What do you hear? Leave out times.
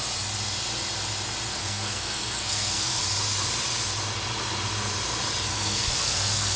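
Tormach 440 CNC mill running a small end mill around a hole in hardened S7 tool steel, under the steady hiss of a Fog Buster mist coolant spray, with a low hum that pulses evenly.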